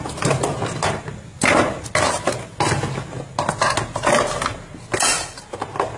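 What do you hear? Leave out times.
Large freshwater mussel shells clacking against each other and against a metal pot as they are packed in by hand: a run of irregular knocks and clicks.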